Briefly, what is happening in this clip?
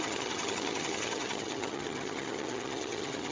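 BAI multi-needle commercial embroidery machine stitching a design into a hooped sweatshirt: a rapid, even needle clatter that runs steadily.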